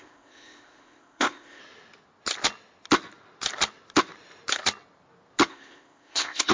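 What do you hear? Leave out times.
Autococker paintball marker with a pneumatic assist pump kit firing paint.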